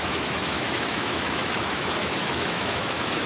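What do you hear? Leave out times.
A rocky forest stream flowing over boulders: a steady, even sound of running water.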